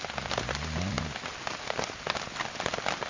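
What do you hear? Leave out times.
Heavy rain pattering steadily.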